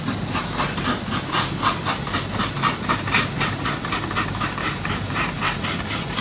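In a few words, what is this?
paintbrush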